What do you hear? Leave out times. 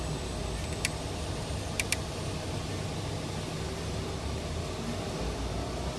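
Low, steady rumble of a METRO Blue Line light-rail train in motion, with scattered clusters of sharp clicks and rattles.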